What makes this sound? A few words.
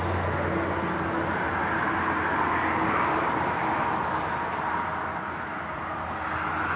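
engine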